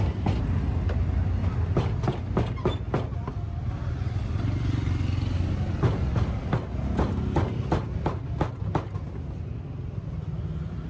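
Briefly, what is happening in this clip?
A cleaver chopping roasted pork on a round cutting board.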